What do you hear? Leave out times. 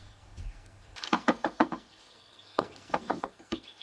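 Knuckles rapping on a glass window pane, in quick groups of two to four knocks repeated several times, with lighter clicks before the first group.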